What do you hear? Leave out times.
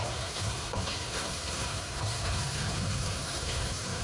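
Chicken pieces frying in sauce in a metal pan with a steady sizzle, while a wooden spoon stirs them and knocks against the pan a few times.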